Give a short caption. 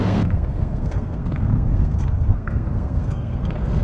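Pedestrian-street ambience: indistinct voices of passers-by, footsteps and a low rumble of wind on the microphone.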